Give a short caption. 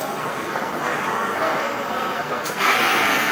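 Electric sewing machine in a workroom, with a steady mechanical hum.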